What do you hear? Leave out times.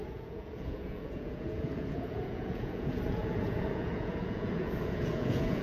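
R46 subway train pulling out.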